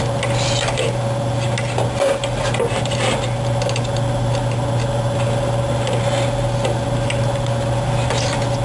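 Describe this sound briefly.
A 2.5 mm hex key clicking against the metal Z-stage bearing screws as they are loosened one by one: scattered small metal ticks.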